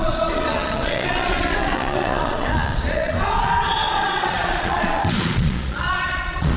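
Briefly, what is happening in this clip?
Indoor volleyball rally sounds in a large, echoing gym: the ball being hit and striking the floor in sharp thuds, with players and spectators calling and shouting almost all the way through.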